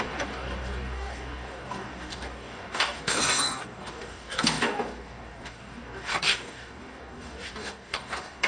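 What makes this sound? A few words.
wrench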